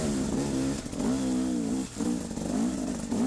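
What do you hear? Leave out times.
Two-stroke enduro motorcycle engine of a TE 300 being ridden off-road, revving up and down constantly as the throttle opens and closes.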